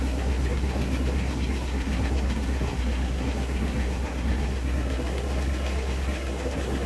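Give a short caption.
1972 Ford F-350 wrecker's engine idling steadily, running again after a new fuel pump was fitted.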